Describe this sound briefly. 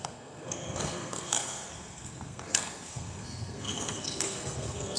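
Sports shoes on a wooden hall floor during badminton footwork drills: repeated thuds of landing steps and lunges, mixed with many short high squeaks of rubber soles.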